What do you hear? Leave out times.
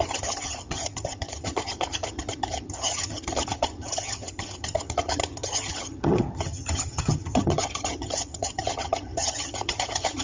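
Wire whisk beating pancake batter in a metal mixing bowl.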